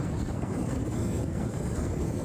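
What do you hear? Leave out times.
Wind buffeting the microphone on a moving motorcycle: a loud, steady rush that covers the bike's road and engine sound.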